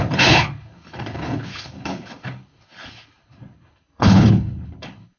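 Wood rubbing and knocking, then one loud, sudden thud near the end that dies away over about a second.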